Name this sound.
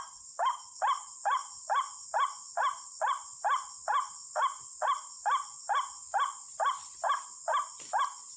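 bird caller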